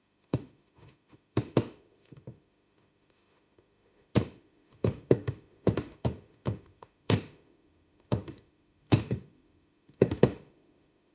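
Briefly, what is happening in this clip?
A puppet's padded hands and feet knocking and tapping on a tabletop as it is worked, in irregular clusters of thunks.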